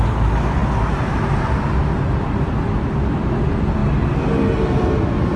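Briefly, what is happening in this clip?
Steady city road traffic: cars and engines passing.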